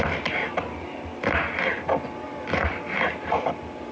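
Large kitchen knife slicing small sweet peppers on a cutting board: irregular knocks of the blade striking the board, the loudest about one and a half seconds in.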